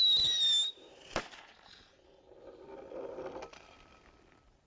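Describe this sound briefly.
Small firework rockets strapped to a toy monster truck burning with a loud fizzing hiss.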